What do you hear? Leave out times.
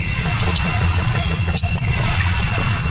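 Outdoor ambience: a steady, high-pitched insect drone over a low hum.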